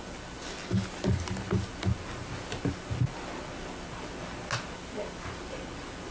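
Handling noise at a lectern picked up by its microphone: a quick run of dull knocks and thumps as papers and hands touch the lectern, then a single sharp click. A faint steady hum runs underneath.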